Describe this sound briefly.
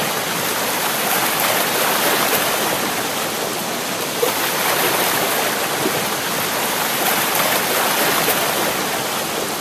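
Sea water lapping against a boat's hull.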